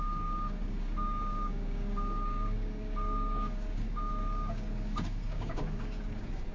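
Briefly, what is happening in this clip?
Backhoe loader's diesel engine running and changing speed as it works.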